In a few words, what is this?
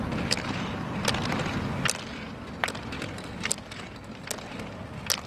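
roller skis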